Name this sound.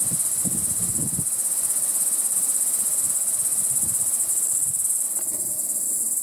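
insects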